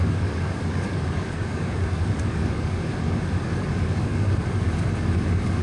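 Steady low rumble of a moving car's engine and tyres on the road, heard from inside the cabin while driving.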